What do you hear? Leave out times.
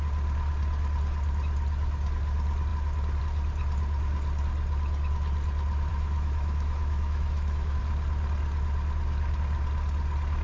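Cessna 150's four-cylinder Continental O-200 engine and propeller running steadily at low ground power, heard from inside the cabin as a loud, even drone.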